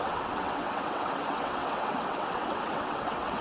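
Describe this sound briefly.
Small mountain stream splashing down a short cascade over rocks: a steady, even rushing of water.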